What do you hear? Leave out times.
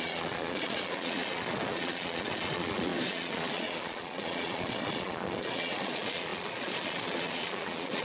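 Rajdhani Express coaches passing at speed behind a WDP4B diesel locomotive: steady wheel rumble with a fast clickety-clack of wheels over rail joints.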